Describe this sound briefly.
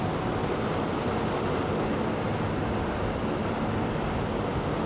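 Steady wind rush on the microphone over the low, even hum of a ship under way.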